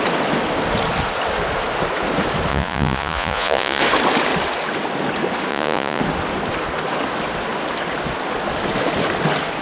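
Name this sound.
river rapids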